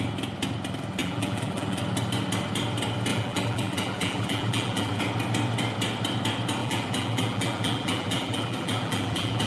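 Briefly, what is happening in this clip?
Yamaha YB 100's single-cylinder two-stroke engine idling steadily, with a fast, even beat.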